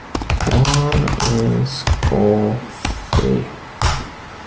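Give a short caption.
Typing on a laptop keyboard: scattered key clicks and taps.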